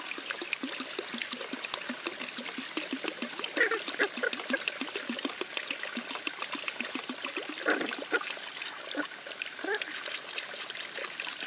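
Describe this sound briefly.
Puppies eating rice from a trough: dense, quick wet smacking and chewing.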